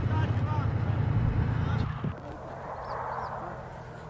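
Tank's diesel engine running as the tank drives, a heavy low rumble that drops away suddenly about two seconds in. After that it is much quieter, with a few faint high chirps.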